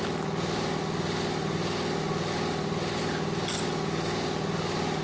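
Steady mechanical hum of room air conditioning, with several steady tones held level, and a faint click about three and a half seconds in.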